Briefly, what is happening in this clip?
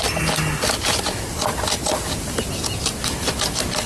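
Bow drill being worked: the wooden spindle turning in the fireboard notch with scattered clicks and scraping, running not smoothly but at least spinning.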